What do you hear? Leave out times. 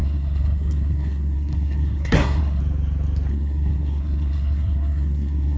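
Gator utility vehicle's engine idling steadily.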